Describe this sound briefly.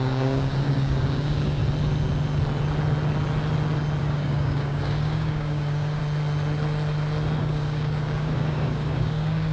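Camera drone's motors and propellers humming at a steady pitch, with a rough low rumble beneath.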